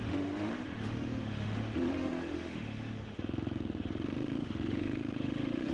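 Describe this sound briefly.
Husqvarna FX350 dirt bike's 350 cc four-stroke single-cylinder engine running under way, its pitch rising and falling as the throttle is opened and closed. Scattered knocks and clatter come from the bike over rough ground.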